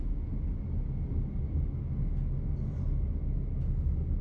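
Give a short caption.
Inside a light rail tram: steady low running rumble as it draws into a stop, with a faint steady high whine and a few light clicks.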